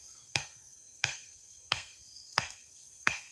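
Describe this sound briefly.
Wooden mallet knocking a peg into the ground.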